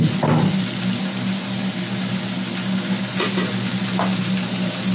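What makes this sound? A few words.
frying pan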